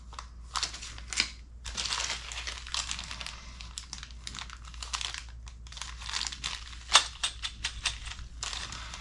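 Small clear plastic parts bags crinkling and crackling as they are handled and pulled open, with scattered sharp crackles; the loudest is about six and a half seconds in.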